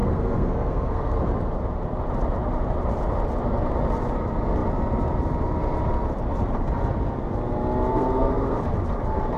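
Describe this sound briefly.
Inline-four motorcycle engine under way, heard on board over steady wind rumble. The engine note climbs several times as the bike accelerates.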